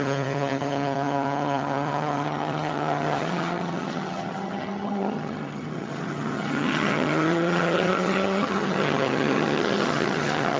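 Racing car engines on a circuit, including a red Alpine A310 replica, heard as several cars run close together. The engine notes rise and fall with gear changes, then climb steadily in pitch as the cars accelerate past, loudest from about seven seconds in.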